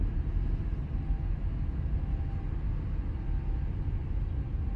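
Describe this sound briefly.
Steady low rumble of harbour ambience with wind buffeting the microphone, over a faint steady machinery hum.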